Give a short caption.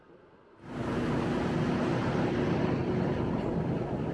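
A quiet start.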